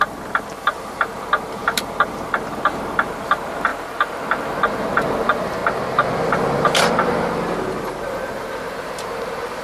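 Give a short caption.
Inside the cab of a Scania R450 truck, its 13-litre inline-six diesel runs at low speed with a steady hum.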